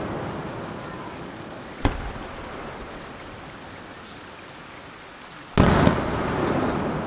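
Aerial firework shells going off. The rumbling echo of a burst dies away, a smaller sharp crack comes about one and a half seconds in, and a loud bang about five and a half seconds in rolls on in long echoes off the surrounding hills.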